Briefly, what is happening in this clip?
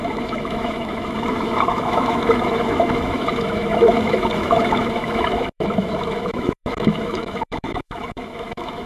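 Water rushing and bubbling over an underwater camera beside a boat's hull.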